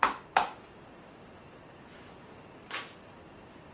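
A raw egg knocked three times in quick succession against the edge of a bowl to crack the shell, then one more short crack about three seconds in.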